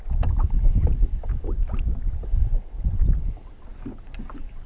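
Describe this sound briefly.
Small waves lapping and slapping against a plastic kayak hull, with scattered ticks and knocks.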